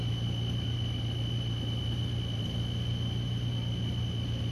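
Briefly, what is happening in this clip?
Pulling tractor engine idling steadily, with a constant high whine over its low hum and no revving.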